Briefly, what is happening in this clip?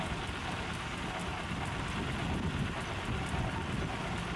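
Case steam traction engine running belted up, driving a long flat belt off its flywheel: a loud, steady mechanical rush with hiss.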